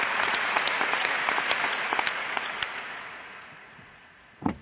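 Audience applause: many people clapping, the dense clapping thinning out and dying away over the second half. A brief low thump sounds just before the end.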